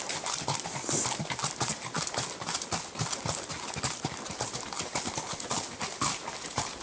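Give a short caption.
Hoofbeats of a ridden horse clip-clopping along a packed trail, a run of repeated sharp strikes.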